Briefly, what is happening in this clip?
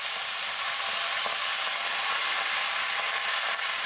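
Fresh mustard greens hitting hot oil in a wok and frying.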